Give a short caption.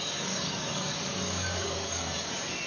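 Two short sharp knocks.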